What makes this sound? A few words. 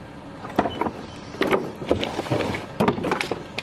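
scrap handling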